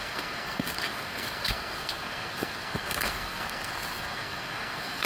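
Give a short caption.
A Husqvarna axe striking wood on a chopping stump: a string of sharp knocks, irregularly spaced.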